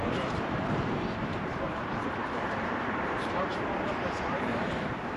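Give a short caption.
Several people talking at once, their voices overlapping into steady chatter with no single voice clear.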